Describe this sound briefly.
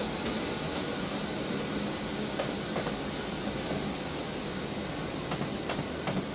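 C-130J Super Hercules turboprop engines running, heard inside the cargo hold with the rear ramp open: a steady noise with a thin high whine.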